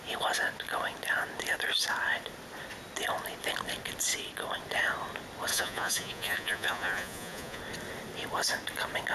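A man whispering, reading a story aloud in phrases, with two short pauses.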